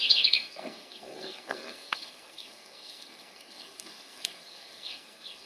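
A songbird's quick trill of repeated high notes in the first half-second, then a few soft, low grunts from pigs.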